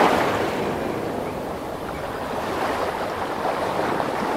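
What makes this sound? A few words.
waves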